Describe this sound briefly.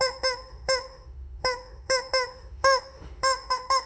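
Yellow rubber squeaky chicken being squeezed over and over, giving many short squawks in quick runs.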